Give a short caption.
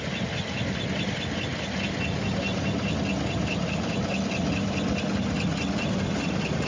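John Deere combine harvester's engine running steadily.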